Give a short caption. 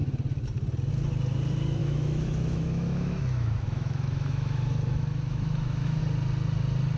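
Honda 125 motorcycle's single-cylinder four-stroke engine running steadily under way.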